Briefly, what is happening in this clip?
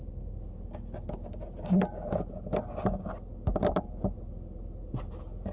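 Steady low rumble of a stationary vehicle's engine heard from inside the cab, with irregular knocks, rustles and scrapes close to the microphone.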